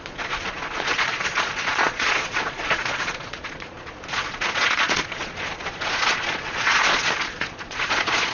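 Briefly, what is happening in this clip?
Clear plastic packaging crinkling and rustling as hands handle a wrapped parcel, in irregular crackles.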